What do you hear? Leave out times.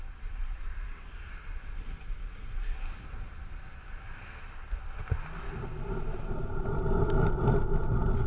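Wind buffeting a bike-mounted action camera's microphone while riding a fixed-gear bicycle through traffic, a steady low rumble.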